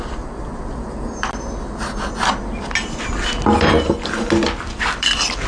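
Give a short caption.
Scattered knocks and clinks of a straight edge and other marking tools being handled and laid on the desk top.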